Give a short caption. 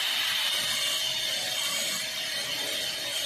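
Dental high-speed handpiece with an inverted cone bur cutting a model molar tooth.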